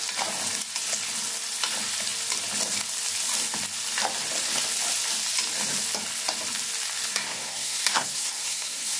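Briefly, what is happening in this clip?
Sliced hotdogs and diced carrots sizzling as they sauté in an aluminium pot. A utensil scrapes and knocks against the pot now and then as they are stirred.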